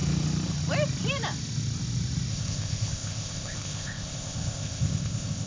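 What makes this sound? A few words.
dirt bike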